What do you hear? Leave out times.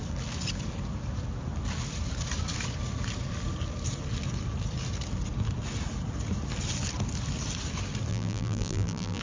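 Bean and pepper leaves rustling and brushing close to the microphone as a hand pushes through the plants, in short scratchy bursts over a steady low rumble of handling noise.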